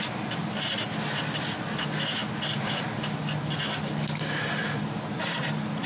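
Sharpie marker writing on paper: a faint, irregular run of short pen strokes as an equation is written out by hand.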